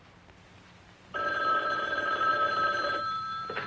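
Office telephone ringing once: a single ring starts abruptly about a second in, lasts about two seconds and dies away.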